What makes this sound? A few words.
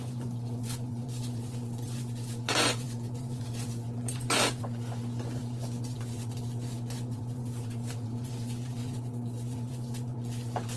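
dishes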